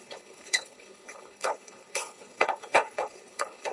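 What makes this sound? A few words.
simmering water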